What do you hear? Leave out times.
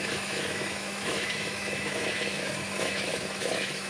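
Hamilton Beach electric hand mixer running at a steady speed.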